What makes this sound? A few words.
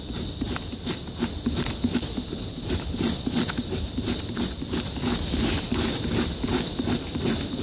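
knife on wood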